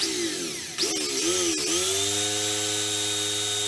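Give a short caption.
Corded electric drill boring a hole into a wooden block.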